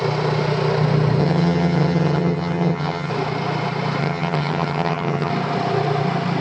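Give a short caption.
Small motorbike engine running steadily under way, with road and wind noise.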